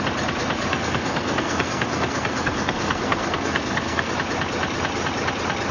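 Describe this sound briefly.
Deutz BF12L413F air-cooled twin-turbo V12 diesel running steadily with a rapid, even beat.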